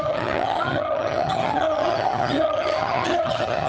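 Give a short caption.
Live high school basketball game in a gym: a ball being dribbled on the hardwood, sneakers squeaking, and voices from players and the crowd echoing in the hall.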